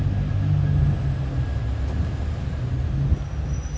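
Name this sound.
traffic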